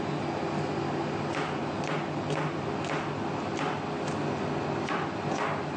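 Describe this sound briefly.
A knife chopping on a cutting board.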